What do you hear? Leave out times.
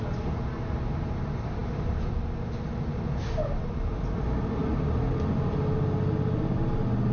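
City transit bus under way, heard from inside the cabin: steady engine and road rumble.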